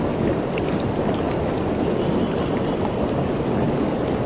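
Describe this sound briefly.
Shallow river running over and around rocks: a steady rushing of water.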